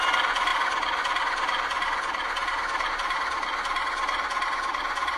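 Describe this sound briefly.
Sound decoder of an H0-scale DA 060 (Romanian CFR class 60) diesel-electric locomotive model playing a steady diesel engine running sound.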